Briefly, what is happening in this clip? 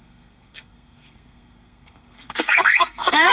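Laughter.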